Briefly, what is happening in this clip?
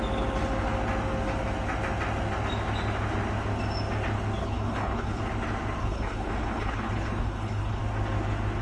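Diesel shunting locomotive running with a steady low drone.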